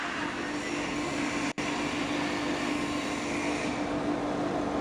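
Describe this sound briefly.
Foam splitting machine running steadily as it slices memory foam into thin sheets: an even mechanical noise with a steady hum.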